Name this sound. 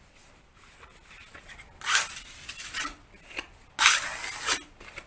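filling knife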